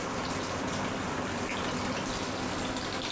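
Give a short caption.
Small mackerel shallow-frying in hot oil in a pan: a steady sizzle with light crackles and pops.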